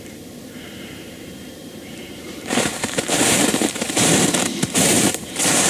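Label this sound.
footsteps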